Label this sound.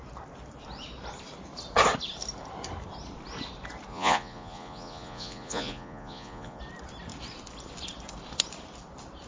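dog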